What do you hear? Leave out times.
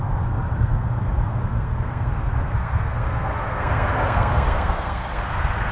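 Wind rumbling on a bicycle-mounted camera's microphone while riding along a road.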